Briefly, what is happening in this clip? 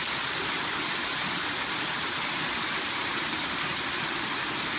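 Water gushing and splashing steadily through leaks in a wooden canal lock gate, jets falling into the pool of the lock chamber below.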